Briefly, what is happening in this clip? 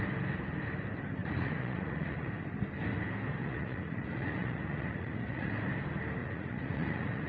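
A steady motor drone: a low rumble with a constant high whine, running without a break.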